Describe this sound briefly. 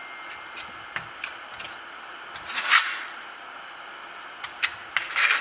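Stainless steel Pavan trowel scraping lime-based Grasello Venetian plaster across a primed board, in three short strokes.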